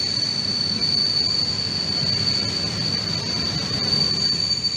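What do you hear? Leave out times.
Long freight train of open coal wagons rolling past: a steady rumble of wheels on rail.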